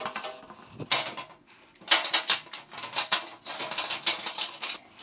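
Corner clamp being fitted over the top corner of two glass shower panels: a run of quick clicks, taps and scrapes as the clamp is handled and set on the glass.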